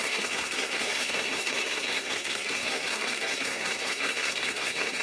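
A machine running with a steady, rapid clatter of even ticks.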